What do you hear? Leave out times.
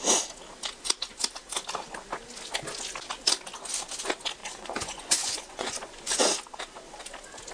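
Close-up wet chewing and lip smacks from eating oily masala rice by hand, with squelching as fingers knead the rice into balls. Many irregular sharp clicks and smacks.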